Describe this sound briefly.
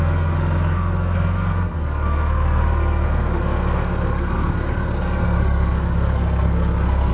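Backhoe's John Deere 4.5-litre four-cylinder turbo diesel running steadily, with its reverse alarm beeping.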